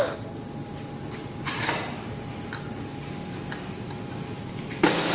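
Steady workshop hum broken by three short, noisy bursts of handling noise, the last one near the end the loudest.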